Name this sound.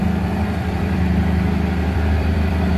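diesel train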